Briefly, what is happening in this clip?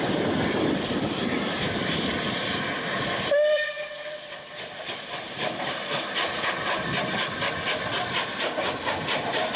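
Rebuilt Bulleid West Country class steam locomotive 34027 Taw Valley working up a bank, its exhaust and steam sounding continuously.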